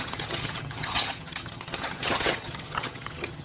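Collapsible cat tunnel crinkling and rustling as a kitten scrambles through it, in irregular bursts that bunch up twice in the middle.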